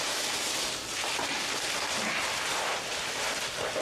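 Crinkling and rustling of a metallic bubble mailer as a boxed item is pulled out of it, with a sharper crackle about one and a half seconds in.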